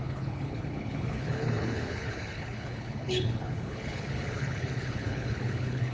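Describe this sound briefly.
Street traffic.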